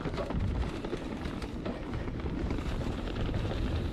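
Enduro mountain bike rolling fast down a dirt trail: a steady rush of tyre noise and wind on the microphone, broken by frequent short clicks and rattles of the chain and frame over bumps.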